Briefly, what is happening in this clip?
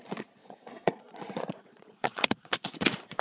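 Handling noise of a plastic fashion doll worked close to a phone microphone.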